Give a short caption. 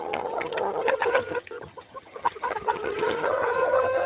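A flock of chickens clucking, several birds calling over one another, with a few brief lulls.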